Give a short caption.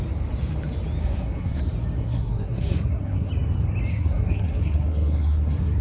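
Small birds chirping and calling intermittently over a steady low rumble.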